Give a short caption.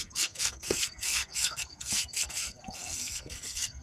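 Small hand tool scraping and carving into a plaster wall.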